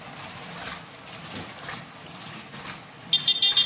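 Truck's diesel engine running low and steady on a muddy dirt road. Near the end a vehicle horn sounds a rapid string of short, high beeps, the loudest sound here.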